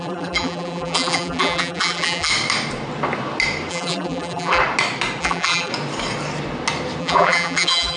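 Metal spoon clinking against a ceramic bowl while stirring a thick mayonnaise-based sauce: quick, irregular clinks that stop about seven and a half seconds in.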